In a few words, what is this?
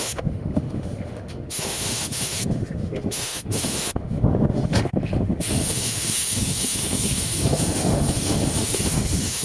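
spray gun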